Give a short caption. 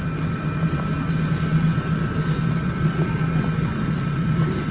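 Steady low mechanical hum with a fainter high whine held above it.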